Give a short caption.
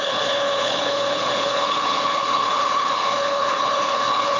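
Horizontal metal-cutting band saw running steadily as its blade cuts through a 5/8-inch round shaft, a constant hum with a higher whine.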